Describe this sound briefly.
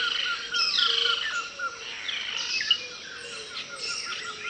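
A dense chorus of many wild birds chirping and calling over one another, with a steady rapid pulsing trill in the background and low repeated calls underneath.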